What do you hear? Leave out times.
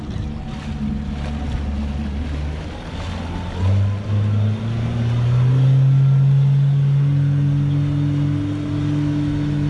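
Inboard engine of a small lobster boat throttling up.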